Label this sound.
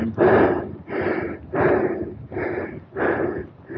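breathing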